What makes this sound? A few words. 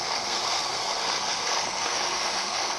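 gas torch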